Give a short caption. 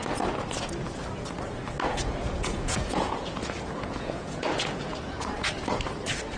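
Tennis balls being struck by rackets and bouncing on a hard court during play, a run of sharp, irregularly spaced pops.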